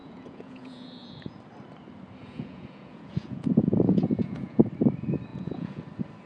Wait/Listen #66 (04.05.2014/17:11/Avenue Emile Reuter/Luxembourg)